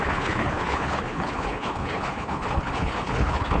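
Steady background noise, an even hiss with a low hum beneath it, with no distinct events.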